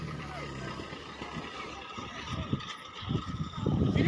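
Offroad 4x4's engine running at low revs as the vehicle creeps down a steep dirt slope, with several knocks from the tyres and chassis over the ruts in the second half. Voices of onlookers come and go over it.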